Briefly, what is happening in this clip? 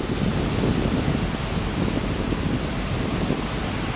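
Wind buffeting the microphone over the wash of sea waves, a steady rushing noise.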